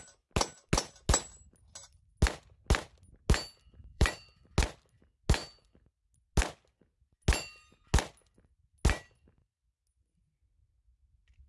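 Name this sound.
pistol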